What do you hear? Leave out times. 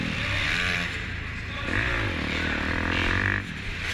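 Motocross bike engine heard from on board, revving up and falling off again and again as the rider accelerates, shifts and brakes through the corners and jumps.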